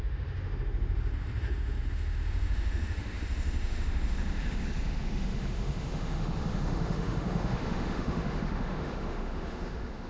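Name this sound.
vehicle engine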